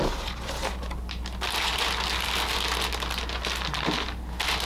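Plastic bags holding model-kit runners crinkling and rustling as they are handled, after a short knock just at the start.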